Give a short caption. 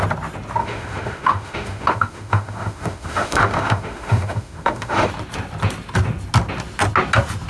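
Irregular clicks, light knocks and rubbing as a metal spring retaining band is stretched and worked into the groove of a washing machine's rubber door seal.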